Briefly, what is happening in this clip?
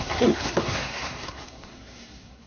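Nylon pump sack rustling and crinkling as it is handled and pressed to push air into a Therm-a-Rest NeoAir Uberlite sleeping pad.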